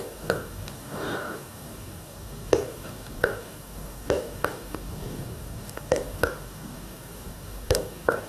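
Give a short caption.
ASMR mouth sounds: sharp 'tk tk' tongue clicks made close to the microphone, coming irregularly and often in quick pairs, with faint breathy whispering between them.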